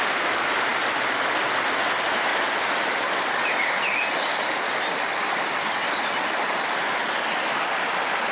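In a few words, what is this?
river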